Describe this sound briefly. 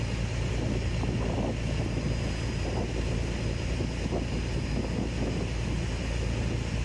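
Motorboat engine running steadily close by, with water rushing along the hull.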